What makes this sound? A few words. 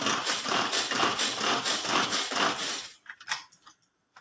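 food chopper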